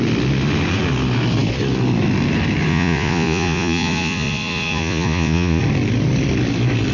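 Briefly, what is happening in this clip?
Several dirt bike engines revving hard and running on a muddy track, their pitch rising and falling again and again as riders accelerate, shift and pass close by.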